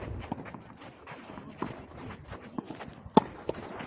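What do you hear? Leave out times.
Tennis rally on a clay court: balls struck by racquets with sharp pops.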